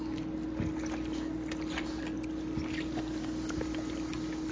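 Soft wet squishes and faint clicks of a gloved hand mixing raw chicken in a thick marinade in a bowl, over a steady hum.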